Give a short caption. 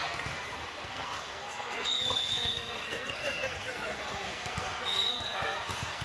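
Indoor volleyball play: a volleyball struck in passes, sets and hits, and sneakers squeaking briefly on the sport court, over constant talking and calling from spectators and players.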